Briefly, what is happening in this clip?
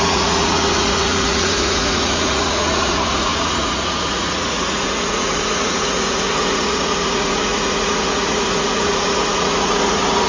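DeWalt DW744 portable table saw running free, its blade spinning with no wood being cut, a steady whine.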